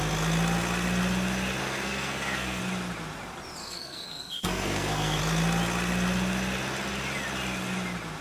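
Recorded heavy truck engine sound running with a low drone that swells and then fades, played twice in a row with a sudden cut about halfway through.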